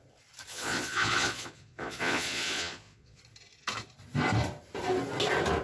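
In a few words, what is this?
heater casing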